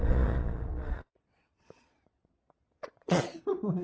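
Alpaca sneezing: one short, loud, sharp burst about three seconds in, followed by a brief voice-like sound that falls in pitch. Before it, for about the first second, a steady road rumble with an engine hum cuts off abruptly.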